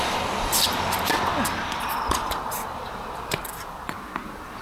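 A few sharp, isolated taps of a tennis ball bouncing on a hard court as a player readies to serve, the sharpest about a second in.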